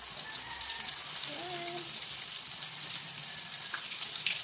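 Breaded chicken pieces deep-frying in hot oil: a steady sizzling hiss with fine crackling, growing a little louder as more pieces go into the pan.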